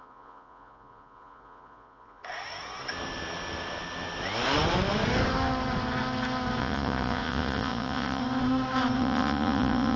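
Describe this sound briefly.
Blade 350QX quadcopter's brushless electric motors and propellers, heard from its onboard camera.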